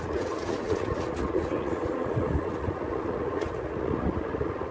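A steady mechanical hum and rumble, with short rustles of cloth being handled and unfolded.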